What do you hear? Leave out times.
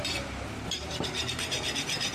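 Heavy butcher's cleaver chopping mutton on a wooden log chopping block: a run of sharp chops and knocks.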